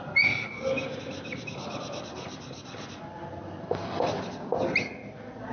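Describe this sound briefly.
Marker pen on a whiteboard.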